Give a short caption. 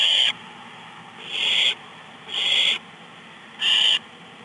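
Barn owl owlets giving repeated rasping hiss calls, the 'snoring' food-begging call of young barn owls: about ten short hisses, each swelling as it goes, at uneven loudness as the chicks call in turn.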